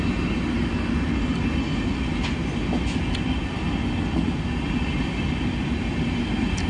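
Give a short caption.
Coaches of the 15707 Amrapali Express, an Indian Railways passenger train, rolling past on the track.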